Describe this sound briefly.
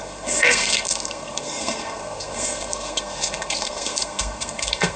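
Sautéed mushroom-and-bacon filling being scooped out of a nonstick frying pan.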